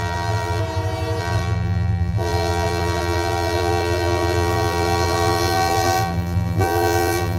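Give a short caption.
Diesel freight locomotive's multi-note air horn sounding a long horn show.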